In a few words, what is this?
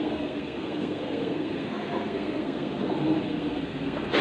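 room ambience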